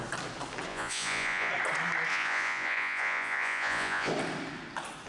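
Table tennis rally: the ball clicking off the paddles and the table in quick alternation, over a steady background noise.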